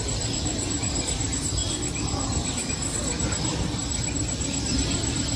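An insect trilling steadily at a high pitch in rapid, even pulses, over a faint low background rumble.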